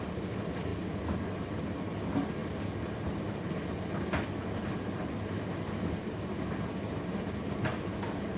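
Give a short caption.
Indesit IDC8T3 condenser tumble dryer running mid-cycle: a steady rumble of the turning drum and fan, with scattered light clicks and knocks at irregular intervals.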